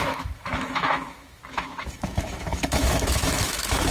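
Radon downhill mountain bike running over a dry dirt and rock trail: tyres crunching on grit and the chain and frame clattering, with a short near-silent gap about one and a half seconds in and denser clatter from about three seconds in.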